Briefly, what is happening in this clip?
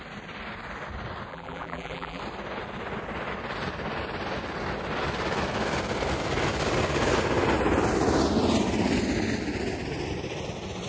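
LMS Jubilee class three-cylinder 4-6-0 steam locomotive 45562 Alberta passing with a train of coaches.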